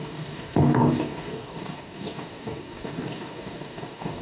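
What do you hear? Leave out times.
A thin stream of tap water runs steadily from a faucet onto a wooden cutting board in a stainless-steel sink. A few short, sharp knocks break in.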